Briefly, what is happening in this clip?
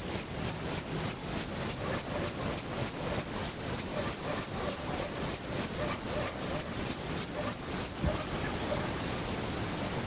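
Male Thyreonotus corsicus bush cricket stridulating.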